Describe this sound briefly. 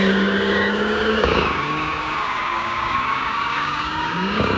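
BMW M2's turbocharged straight-six working hard while the car drifts in circles.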